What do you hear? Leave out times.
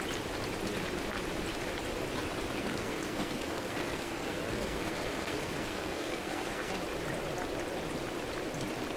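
Running water: a steady watery hiss with scattered small patters, slowly fading.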